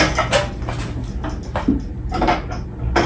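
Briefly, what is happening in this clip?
Irregular clicks and knocks of a small tabletop Dobsonian telescope being handled as its tube rings are tightened onto the base.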